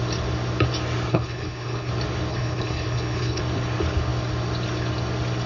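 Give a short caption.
Computer mouse clicks over a steady low electrical hum and hiss.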